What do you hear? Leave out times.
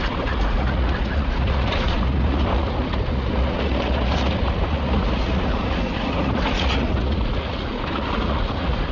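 Hardtail mountain bike rolling along a rocky dirt trail. A steady low rumble of knobby tyres on dirt and gravel mixes with wind on the camera microphone, broken a few times by short sharp rattles or knocks.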